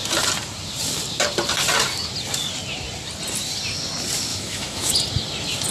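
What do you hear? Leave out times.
Dry straw and twigs rustling and crackling in short, scattered bursts.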